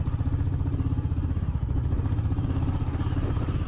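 Motorcycle engine running steadily with a rapid, even beat as the bike is ridden over a rocky dirt track.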